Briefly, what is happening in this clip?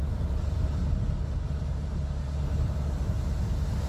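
Road noise inside a car driving on a wet highway: a steady low rumble of tyres and engine under a faint hiss.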